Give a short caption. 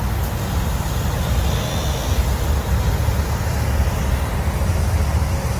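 Steady low rumble of wind buffeting the microphone.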